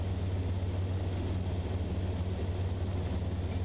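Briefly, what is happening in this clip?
Sting light aircraft's piston engine and propeller running steadily in cruise flight, heard inside the cockpit: a loud, constant low drone with no change in pitch.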